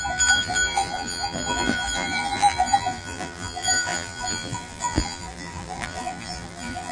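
Bells on a herd of goats clinking and ringing irregularly as the animals move about.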